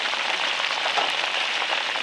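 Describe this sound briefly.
Food deep-frying in hot oil.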